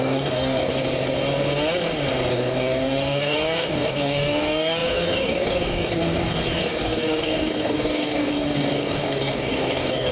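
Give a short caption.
Onboard sound of a racing kart's two-stroke engine at speed, its pitch dropping as the kart slows into corners and climbing again as it accelerates out, several times over.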